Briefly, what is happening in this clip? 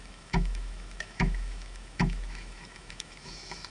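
Hatchet chopping at the edge of a hole in the ice to widen it.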